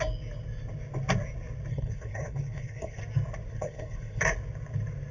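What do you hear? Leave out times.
Fishing party boat's engine running with a steady low rumble.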